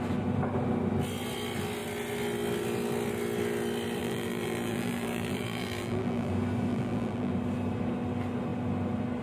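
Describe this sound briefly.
Combination surface-and-thickness planer running with a steady hum.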